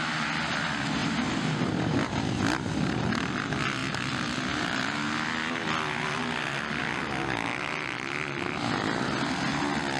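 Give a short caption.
Motocross bike engines racing, revving up and falling off over and over as the riders accelerate and shift, several bikes at once early on.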